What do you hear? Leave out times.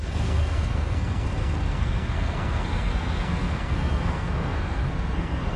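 Street traffic noise.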